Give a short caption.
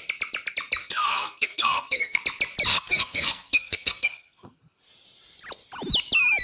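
Otters chirping and squeaking.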